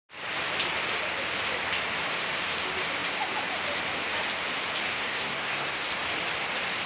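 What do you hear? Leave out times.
Rain falling steadily onto a wet, puddled yard: a dense, even hiss of many drops pattering on the hard ground and water.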